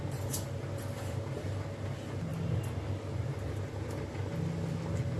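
Steady low hum and rumble, with a few faint, brief ticks over it.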